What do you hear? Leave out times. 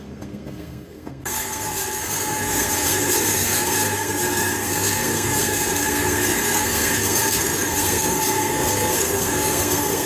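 Quick, even rubbing strokes against the turned wooden vase base, slowly growing louder.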